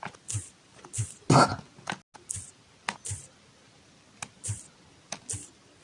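A string of faint clicks and soft taps, roughly two a second, with one louder knock about one and a half seconds in.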